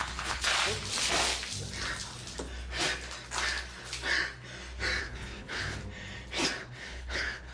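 A man breathing hard and gasping, quick noisy breaths roughly one to two a second, over a low steady hum.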